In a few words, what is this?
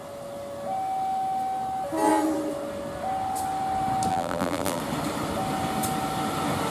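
train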